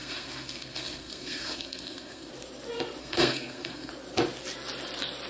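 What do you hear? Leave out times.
Hands working at a clear plastic container of foam-bead plasticine, peeling at its wrapper and seal, with light rustling throughout.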